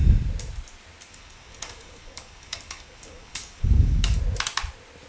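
Scattered keystrokes on a computer keyboard, a few separate clicks spread over several seconds. A low muffled sound comes in briefly about three and a half seconds in.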